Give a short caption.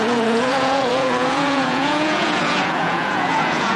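A pack of midget race cars' engines running at racing speed, their pitches rising and falling as the cars go through the turns and down the straights.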